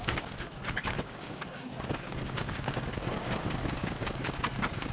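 Someone running on paving: a quick, irregular string of footfalls and knocks from the handheld phone jostling, over a low rumble of wind on the microphone.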